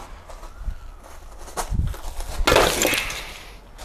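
A large slab of ice dropped onto a concrete path, shattering with one loud crash about two and a half seconds in, followed by a brief scatter of breaking shards.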